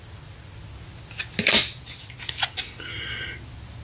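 A trading card being handled and swapped for the next: one short sliding swish a little before the middle, then a few faint clicks.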